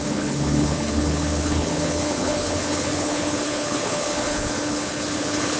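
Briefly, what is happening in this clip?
A machine running steadily: an even whooshing hiss over a low, steady hum.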